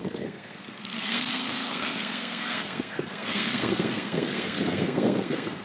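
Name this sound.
model aircraft engine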